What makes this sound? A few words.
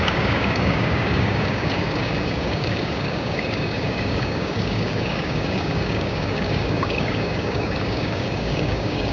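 flowing water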